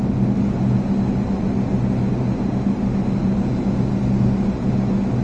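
Steady drone of rooftop HVAC equipment running, mostly the exhaust air fans of the Greenheck dedicated outdoor air system units, with a steady low hum under an even rush of air.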